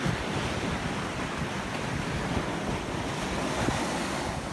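Surf breaking and washing up the beach, with wind buffeting the microphone; a short knock about four seconds in.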